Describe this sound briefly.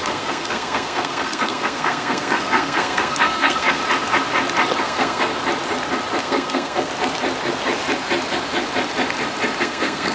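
Steam locomotive approaching with a train under steam, over a steady hiss of rain.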